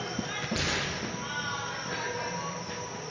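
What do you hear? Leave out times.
A soccer ball struck hard in an indoor arena.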